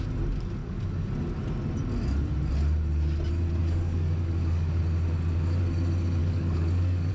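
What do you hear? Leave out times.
Tractor engine running steadily under load, a loud low drone heard from inside the closed cab.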